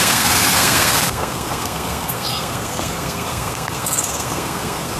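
Steady rushing hiss of river water, which cuts off abruptly about a second in. It gives way to quieter woodland background with a few faint high chirps and one sharp click.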